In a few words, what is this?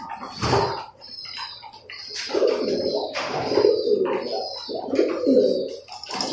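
pigeon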